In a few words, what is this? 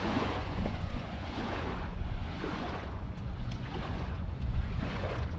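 wind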